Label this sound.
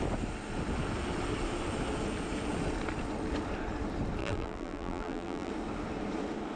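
wind noise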